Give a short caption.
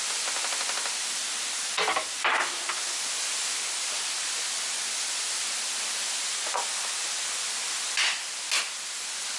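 Steady rushing hiss of a waterfall.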